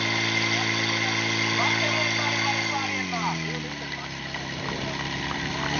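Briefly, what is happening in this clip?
Portable fire pump's engine running steadily at high revs while pumping.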